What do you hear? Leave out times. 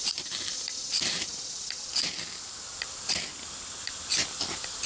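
Ferrocerium rod scraped with a knife, about a dozen quick, irregular rasping strikes throwing sparks into a shredded-bark tinder bundle to light it. A steady high insect drone runs behind.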